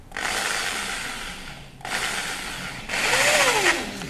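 Corded electric drill with a screwdriver bit driving a screw into white WPC (wood-plastic composite) board, run in three bursts, the first the longest.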